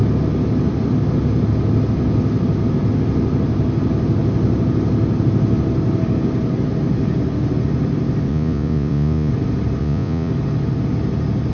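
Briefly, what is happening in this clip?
Vehicle engine running steadily with road and tyre noise while driving up a mountain grade.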